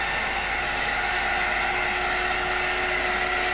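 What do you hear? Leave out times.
Handheld Wonder Wand heat tool running steadily, its fan blowing with a thin motor whine over the hiss, as it slowly heats wet acrylic pouring paint.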